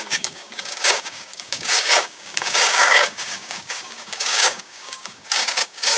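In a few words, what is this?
knife cutting cardboard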